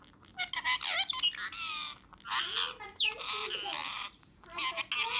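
Indian ringneck parakeet squawking and chattering in three bursts, the first starting about half a second in.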